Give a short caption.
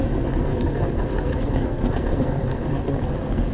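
Steady road and engine noise inside a moving car, heard through a dashcam's microphone.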